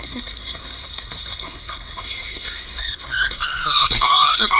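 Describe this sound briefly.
Three-week-old puppies yelping and whimpering.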